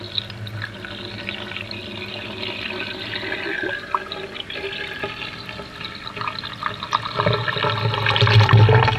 Sound effects > Objects / House appliances
Washing machine drain sound - water draininig
Recorder was over the plug that the washing machine drains to. You can hear water filling the pipes and then gurgling as it empties.